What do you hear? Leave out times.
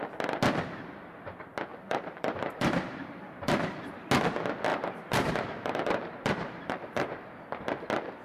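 Aerial firework shells bursting in a dense, irregular barrage.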